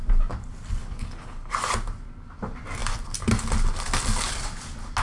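Trading-card packaging being handled and torn open: crinkling and tearing of wrapper and cardboard, with a few sharp clicks, busiest in the last two seconds.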